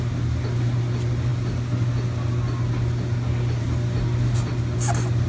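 Black Sharpie marker writing on paper over a steady low hum; from about four and a half seconds in, the felt tip scratches and squeaks in quick strokes.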